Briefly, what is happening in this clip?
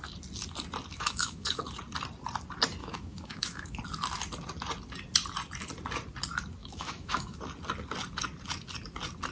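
Close-miked chewing and biting of boiled beef meat gnawed off rib and neck bones.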